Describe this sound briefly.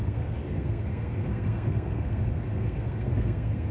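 Steady running noise of a moving Indian Railways passenger train heard from inside the coach: a continuous low rumble of wheels on the rails.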